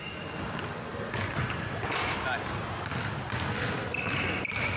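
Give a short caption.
A basketball being dribbled hard on a hardwood gym floor, bounce after bounce, echoing in a large gym. Short, high sneaker squeaks come and go throughout.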